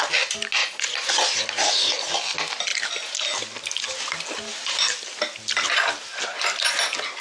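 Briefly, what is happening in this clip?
A wooden spoon scraping and tapping in a wooden bowl during eating, with close chewing, making many irregular clicks and scrapes.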